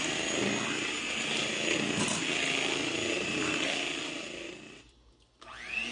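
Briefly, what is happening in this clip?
Electric hand mixer running with a steady high whine as its beaters churn through waffle batter in a bowl.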